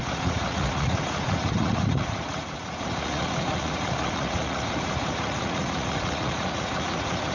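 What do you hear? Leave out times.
The dump truck's Cummins 8.3-litre six-cylinder turbo diesel runs at idle.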